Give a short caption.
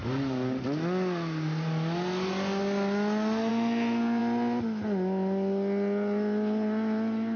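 Rally car engine under hard acceleration, its pitch climbing and dropping sharply again and again as it shifts gear and lifts off, over tyre skid noise.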